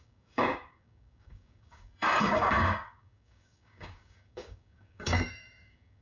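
Metal pans and dishes being handled and set down: scattered knocks and clunks, the loudest a long clatter about two seconds in, and near the end a sharp knock that rings briefly like struck metal.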